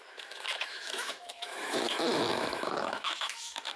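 Inflated latex balloons squeaking and rubbing against each other and against the hands as a yellow 160 twisting balloon is knotted to the neck of a white balloon. The squeaking is loudest about two seconds in.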